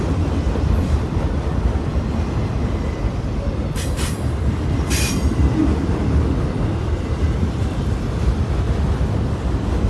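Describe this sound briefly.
A freight train of autorack cars rolling past close by: a steady rumble of steel wheels on rail, broken by scattered short, sharp clanks.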